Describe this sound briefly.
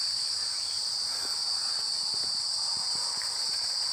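Steady, high-pitched chorus of insects droning without a break, with a few faint ticks.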